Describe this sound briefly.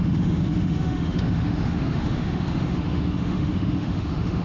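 Motorcycle engines running close by, a steady low rumble.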